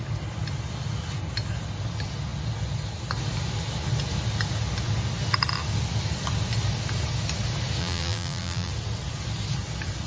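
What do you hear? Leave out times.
Wooden spatula stirring and tossing vegetables in a metal wok, with scattered clicks of the spatula against the pan and faint sizzling over a steady low hum.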